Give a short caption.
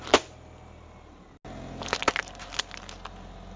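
A car tyre rolling slowly over small objects and crushing them, in a string of short clips: cardboard boxes crumpling and plastic toys cracking and snapping, a run of sharp crunches in each clip. A low steady rumble from the car lies under some of them.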